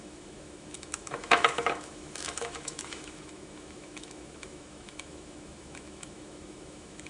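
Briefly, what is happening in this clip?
Cartier Santos 100 belt's golden-finish metal buckle clicking and rattling as it is handled.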